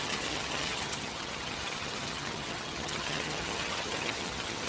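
Steady, even hiss of the ambience inside a vehicle's cab, with a few faint ticks.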